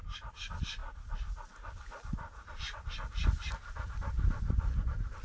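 Bird dog panting rapidly, about four to five breaths a second, over a low rumble.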